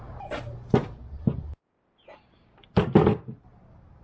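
A few sharp knocks and clatters of tools and wood being handled on a plywood sheet on a workbench, in two short groups with a sudden silence between them.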